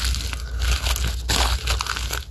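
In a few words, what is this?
footsteps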